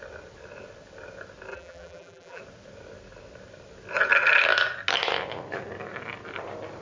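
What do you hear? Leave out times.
Wooden ball rolling round and round a wooden funnel bowl with a steady rumbling whir.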